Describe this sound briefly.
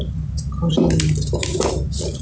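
A few scattered soft clicks and taps as a hand handles soft raw snow sausages on a metal tray.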